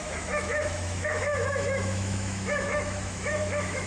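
Quick, high-pitched wavering calls from an animal, repeated in four short bursts, over a steady low hum.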